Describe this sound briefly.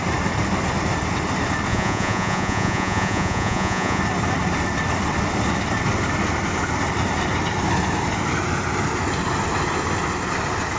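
Tractor-driven maize thresher running steadily: a constant loud mechanical din from the tractor engine and the spinning threshing drum, with a faint whine that wavers a little in pitch.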